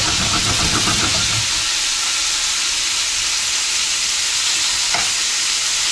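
Cobia pieces frying in a hot pan, a steady sizzle that starts suddenly.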